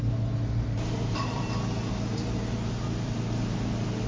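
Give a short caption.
Scattered clinks of metal parts over a noisy workshop background.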